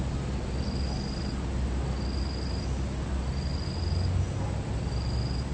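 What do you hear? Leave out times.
Forest insect chorus.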